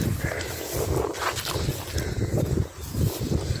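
Landing net being lowered into muddy river water to release a fish: low, irregular rustling with soft knocks and faint water movement.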